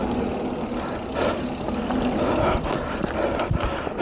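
Mountain bike coasting down a packed-dirt trail: tyre roll and wind noise with a faint steady hum, and a few sharp knocks of chain and frame over bumps about three seconds in.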